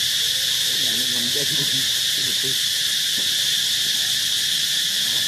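Steady, high-pitched insect chorus droning without a break, with faint human voices talking in the background about a second in.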